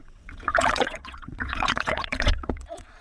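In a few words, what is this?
water splashing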